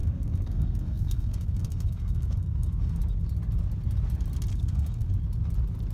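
A car driving along a rough grassy dirt track, heard from inside the cabin: a steady low rumble of tyres and suspension over the uneven ground, with faint light rattles.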